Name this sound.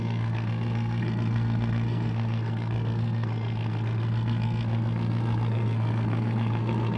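car engine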